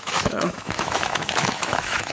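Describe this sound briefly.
Crinkling packaging being handled as a clear plastic bag is drawn out of a paper Amazon mailer.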